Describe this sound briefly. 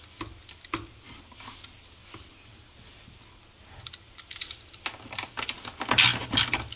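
A screwdriver turning a screw in the plastic underside of a twin-tub washing machine, making sharp mechanical clicks.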